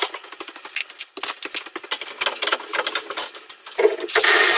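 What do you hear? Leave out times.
Aluminium ladder being handled and slid against wooden wall framing: scattered knocks and clicks.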